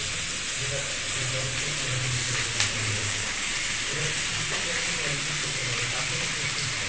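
Sliced onions sizzling steadily as they fry in oil in an iron kadai, with one light click about two and a half seconds in.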